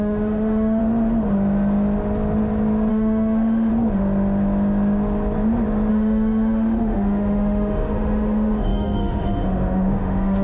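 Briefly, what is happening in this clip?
Lada VFTS rally prototype's Fiat 2-litre twin-cam eight-valve engine heard onboard, driven hard on a stage: revs climb and drop again and again through gear changes.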